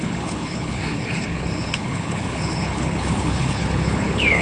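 Steady low outdoor background rumble with a few faint high chirps and a single click. Near the end comes a whistle-like call that falls in pitch and then levels off.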